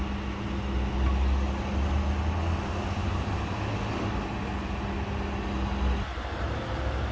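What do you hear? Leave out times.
Heavy diesel machinery running steadily.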